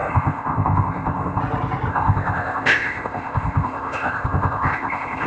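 Honda CD 70's small single-cylinder four-stroke engine running steadily at idle, with one brief sharp sound about halfway through.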